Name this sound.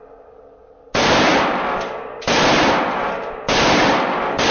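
rifle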